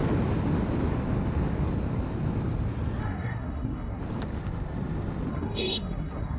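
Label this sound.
motorcycle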